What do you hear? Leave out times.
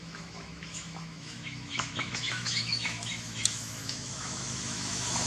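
Outdoor ambience: scattered small clicks and rustles.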